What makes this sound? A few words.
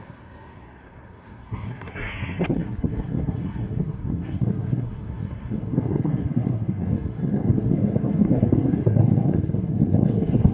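wind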